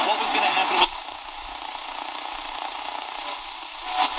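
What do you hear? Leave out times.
Horologe HXT-201 pocket radio's speaker giving AM static and hiss while being tuned near the bottom of the AM band.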